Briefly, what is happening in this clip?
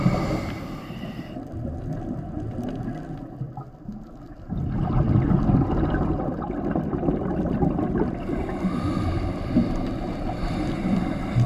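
Scuba diver's regulator breathing heard through an underwater camera housing.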